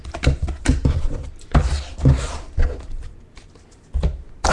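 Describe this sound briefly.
Trading cards, a foil pack and a cardboard card box handled on a tabletop: a run of light taps and knocks mixed with rustling.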